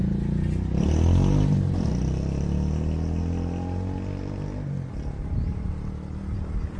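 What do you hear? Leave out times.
A motor vehicle engine running nearby.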